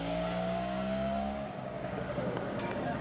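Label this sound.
car engine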